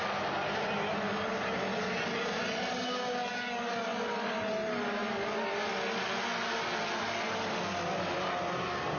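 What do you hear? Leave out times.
Several Wissota Mod 4 dirt-track race cars with four-cylinder engines running hard around the oval, their engine notes overlapping and rising and falling in pitch as the pack goes around.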